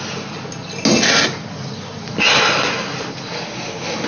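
Two clatters of kitchenware against the stainless steel brewing kettle, about a second and a half apart, the second with a longer rattling tail, as bittering hops are tipped in from a glass mug at the start of the boil.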